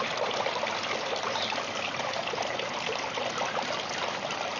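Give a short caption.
Water trickling steadily along a small concrete garden canal.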